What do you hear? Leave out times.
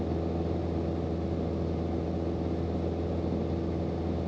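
Grumman AA5B Tiger's Lycoming four-cylinder engine and propeller droning steadily at cruise power, heard from inside the cockpit.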